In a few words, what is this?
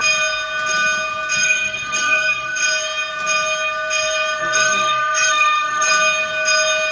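bell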